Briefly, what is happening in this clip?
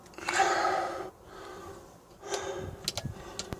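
Handling noise of a phone being carried.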